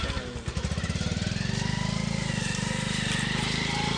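Motorcycle engine running steadily as the bike pulls away, with an even, rapid firing pulse.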